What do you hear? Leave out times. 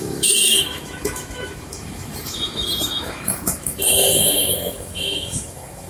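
Busy city street traffic.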